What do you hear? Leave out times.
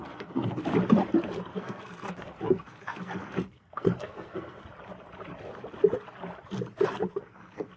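Water sloshing and slapping against the hull of a small outrigger fishing boat, with many irregular knocks and bumps.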